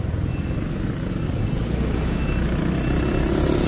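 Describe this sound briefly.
Riding a motorcycle through city traffic: a steady low rumble of engine and road noise.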